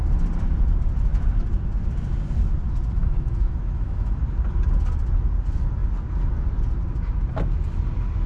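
Steady low rumble of a car's engine and tyres while driving slowly through town, heard from inside the cabin, with a couple of faint clicks near the end.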